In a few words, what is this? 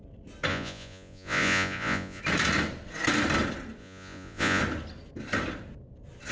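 ladder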